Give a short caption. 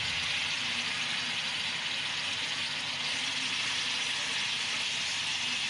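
Wet tamarind pulp sizzling in hot oil in a frying pan: a loud, steady hiss as the watery pulp fries.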